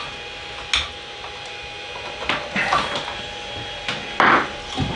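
Handling noises from an Ender 3 Pro 3D printer: a sharp click about a second in as its power cord is unplugged, then a few knocks and a louder brief scrape near the end as the printer is turned around on the countertop. A faint steady tone hums underneath.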